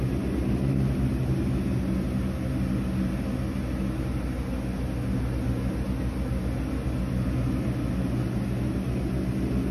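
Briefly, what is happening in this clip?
Steady low hum over an even background noise, with no distinct events.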